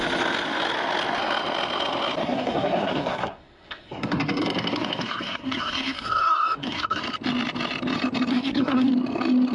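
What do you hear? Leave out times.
Wood lathe running while a turning tool cuts a spinning blank of applewood and resin, heard in several short edited segments that change abruptly.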